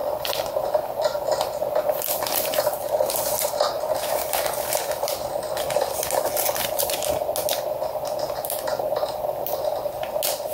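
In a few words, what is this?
plastic bag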